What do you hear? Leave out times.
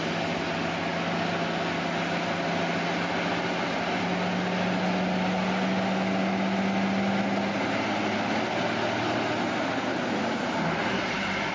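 Heavily loaded log truck's diesel engine labouring up a steep grade, growing steadily louder as it approaches.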